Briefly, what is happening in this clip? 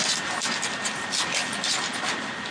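Litter of 18-day-old Entlebucher Mountain Dog puppies moving about, with many scattered light rustles, scratches and clicks and a few sharper knocks.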